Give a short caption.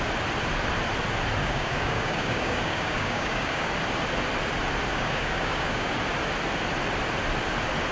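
Steady rain falling on corrugated sheet roofing and clay roof tiles: an even, unbroken hiss.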